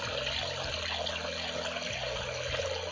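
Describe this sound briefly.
A stream of water pouring into a partly filled collapsible plastic bucket, with steady running and splashing into the water already in it.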